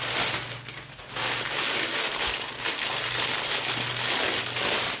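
Plastic packaging crinkling and rustling in uneven bursts as it is handled and opened.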